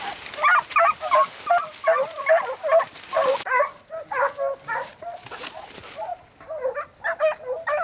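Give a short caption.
A pack of hunting hounds giving tongue on a scent trail: many overlapping yelps and barks.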